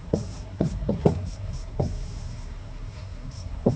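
A stylus writing and drawing on an interactive touchscreen board: a series of short taps as the pen meets the glass, with brief scratchy strokes between them.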